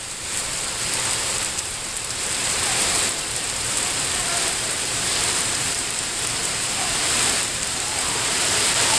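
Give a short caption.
Heavy rain pouring steadily onto wet pavement, an even hiss of falling water.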